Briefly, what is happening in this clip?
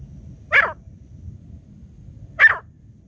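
Caged grey francolin (teetar) calling.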